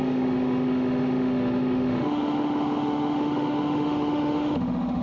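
Diesel engine of an Oshkosh HET heavy wrecker truck running steadily as the truck drives up a snowy track. It is a loud, even drone whose pitch shifts abruptly about two seconds in and again near the end.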